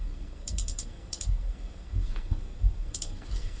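Computer mouse clicking: a quick run of about four clicks a little under a second in, then a few more single clicks, over a low rumble.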